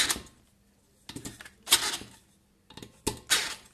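Hard plastic and metal parts of a stand mixer's motor housing being handled and fitted, with its drive belt and gear. There are three short clattering bursts about a second and a half apart.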